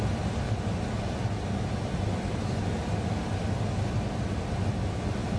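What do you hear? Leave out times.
Steady low rumbling noise with no distinct events, heaviest in the low end.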